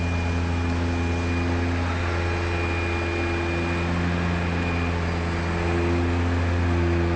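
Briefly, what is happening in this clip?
Cockpit noise of a DHC-6-300 Twin Otter on approach: its two PT6A turboprop engines and propellers drone steadily, a strong low hum with a slow wavering beat and a faint high turbine whine.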